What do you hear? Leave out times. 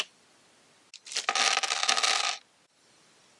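Settlers of Catan board-game pieces and cardboard tiles being set down on a wooden tabletop: a run of short sharp clicks and knocks.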